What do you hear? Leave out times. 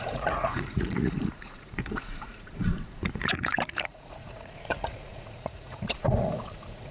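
Muffled underwater sound picked up by a submerged camera.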